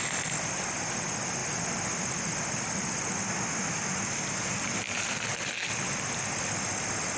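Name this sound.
insect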